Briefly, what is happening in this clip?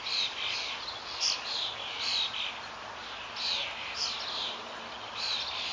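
Birds chirping.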